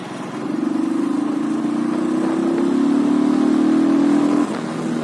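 Royal Enfield Thunderbird 350X's single-cylinder engine running under way, its note rising slowly, then dropping in level about four and a half seconds in.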